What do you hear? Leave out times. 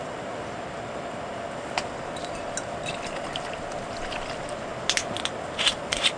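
Cookware and a glass soju bottle being handled over a steady hum.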